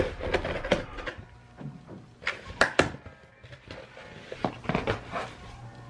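Scissors slitting the packing tape on a cardboard shipping box, then the cardboard flaps being pried up and pulled open. A scraping stretch at first, sharp cardboard clicks and knocks about two and a half seconds in, and more scraping and knocks later on.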